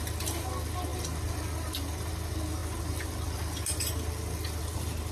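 Kitchen sounds around a pot of meat sauce on the stove: a steady low hum with a few light clicks and taps, the sharpest about three and a half seconds in.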